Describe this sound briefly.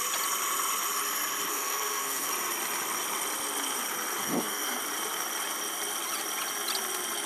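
Water from a garden hose jetting into a partly filled glass aquarium, a faint steady splashing rush.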